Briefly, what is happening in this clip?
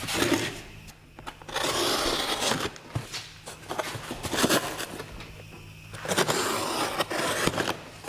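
Long cardboard shipping box being opened by hand: cardboard and packing tape scraping, rustling and tearing as the flaps are cut and pulled back.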